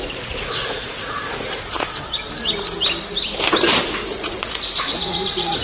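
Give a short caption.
Small birds chirping in repeated quick runs of short, high, falling notes.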